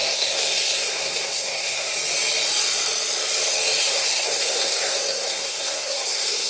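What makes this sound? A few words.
machine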